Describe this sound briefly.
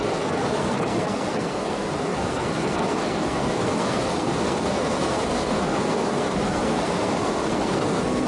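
Atlantic surf washing onto a sandy beach: a steady wash of wave noise.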